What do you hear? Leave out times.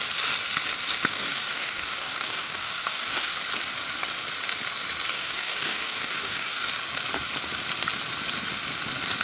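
Steady sizzling with small crackles through it, food frying in a pan.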